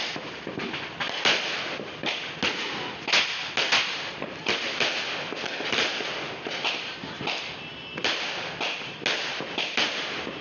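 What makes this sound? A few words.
fireworks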